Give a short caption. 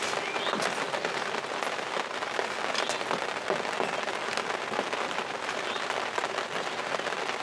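Steady rain falling on a hunting ground blind: an even hiss with large drops tapping sharply and irregularly on the blind's fabric.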